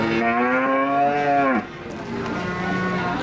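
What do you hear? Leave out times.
Cattle mooing.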